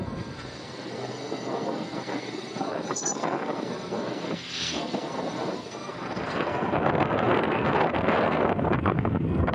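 Wind rushing over the microphone of a moving motorbike, with road noise from the ride. It dips briefly about five seconds in, then grows louder from about six seconds in.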